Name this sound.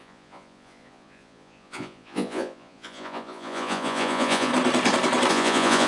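sewing machine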